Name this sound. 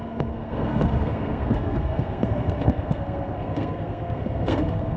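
motorcycle engine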